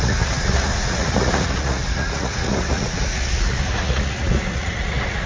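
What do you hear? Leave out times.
Steady rumble of a vehicle driving over a rough gravel road: engine and tyre noise heard from on board.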